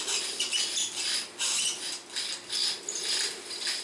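Lizard Red Gun baitcasting reel being cranked by hand, winding braided multifilament line tightly onto its spool: a scratchy, whirring mechanical sound that pulses about two to three times a second with each turn of the handle.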